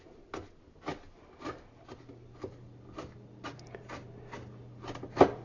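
Kitchen knife chopping pickled jalapeño slices on a plastic cutting board: steady taps of the blade on the board about twice a second, with one louder knock near the end.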